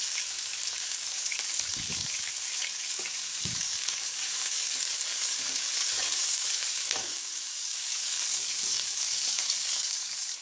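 Sliced onions sizzling steadily in hot oil in a nonstick frying pan as they are being browned. A silicone spatula stirs them, giving a few soft knocks and scrapes against the pan.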